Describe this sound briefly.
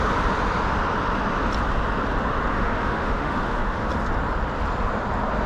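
Steady road traffic heard from a moving bicycle, with wind rumbling on the microphone.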